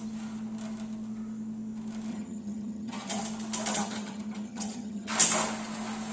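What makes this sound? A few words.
spatula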